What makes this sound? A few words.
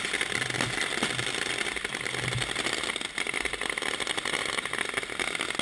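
helicopter, gunfire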